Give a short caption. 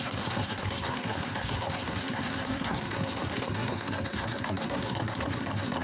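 NK5 single-cylinder hopper-cooled diesel engine running steadily at an even, rapid beat.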